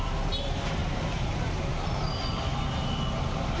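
Street traffic noise: motor vehicles running close by with a steady low rumble, mixed with the voices of a crowd.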